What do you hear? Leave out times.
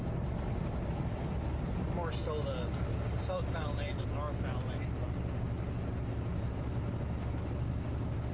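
Semi truck's diesel engine running steadily at highway cruising speed, a constant low drone with road noise heard from inside the cab.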